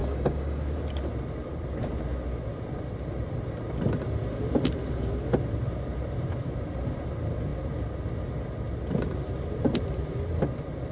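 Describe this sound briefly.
Car driving, with a steady low road and engine rumble.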